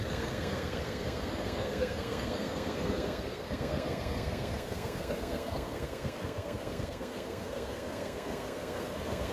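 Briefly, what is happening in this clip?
Heavy surf: a steady low roar of large waves breaking and rushing through whitewater.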